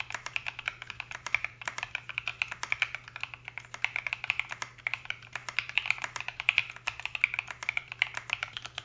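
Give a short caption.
Slow, steady typing on an Av3 mechanical keyboard with an FR4 plate and lubed HHHH H1 linear switches (Durock 62 g springs, Krytox 205g2, films), a rapid irregular run of keystroke clicks. The keycaps alternate between Cherry-profile ABS doubleshots and KAT-profile PBT. A steady low hum runs underneath.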